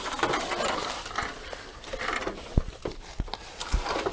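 Irregular crunching and rustling in dry leaf litter and brush, with a few dull thumps in the second half.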